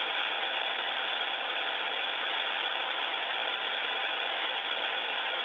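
Steady, even hiss of the International Space Station's open audio downlink between spoken turns, with a thin, radio-like sound.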